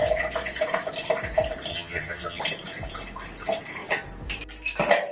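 Liquid poured from a small glass bottle into a stainless-steel cocktail shaker, a steady trickling pour that stops about four and a half seconds in. A few light knocks follow near the end.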